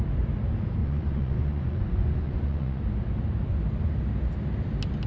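Steady low rumble of the passing Great Lakes freighter James R. Barker, mixed with wind buffeting the microphone. A few short high clicks come near the end.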